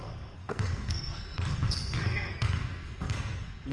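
Basketball bouncing on a hardwood gym floor, several sharp bounces a little under a second apart, with short high squeaks of sneakers on the court.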